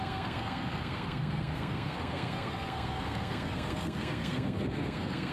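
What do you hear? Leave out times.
Steady running of vehicle and ship engines at a ferry dock, as a coach bus drives slowly up to the ferry's bow loading ramp.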